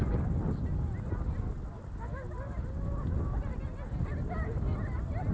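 Wind buffeting the microphone with a steady low rumble, over scattered distant shouts and calls of players and spectators across an open field.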